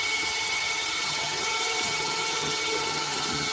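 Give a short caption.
Electric hand mixer running steadily, its twin beaters whipping egg batter in a plastic bowl with a constant motor whine.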